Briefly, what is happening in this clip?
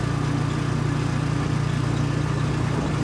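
Small engine of the vehicle carrying the camera, running at a steady cruising speed with an unchanging pitch.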